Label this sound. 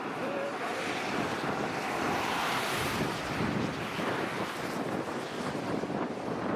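wind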